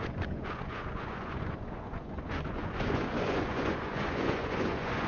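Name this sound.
kart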